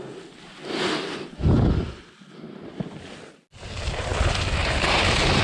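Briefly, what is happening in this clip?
Downhill skiing heard from an action camera.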